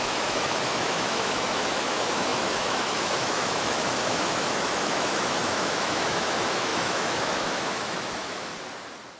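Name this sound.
stream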